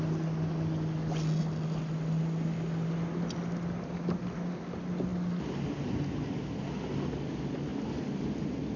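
Wind on the microphone and small waves lapping around a kayak on choppy water. Under them runs a steady low hum that cuts off a little past halfway.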